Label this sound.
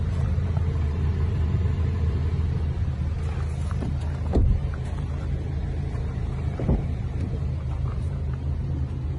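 car door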